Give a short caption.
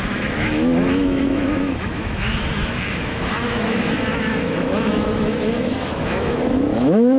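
Dirt bike engine heard close up from the bike's own onboard camera, revving up and down with the throttle under a rush of wind and dirt noise.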